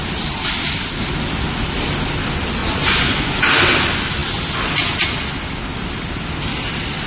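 Automatic 50 kg sugar bag packing line running: a steady machinery noise, with a sudden hiss about three and a half seconds in that fades over half a second, then two short sharp clicks a moment later.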